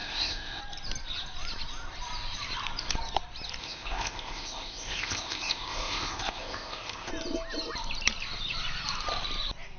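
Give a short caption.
Stone grinder (attukal) in use: the cylindrical stone roller is turned and knocked around the stone mortar, grinding a wet spice paste, with repeated scraping and knocking. Birds and chickens chirp in the background.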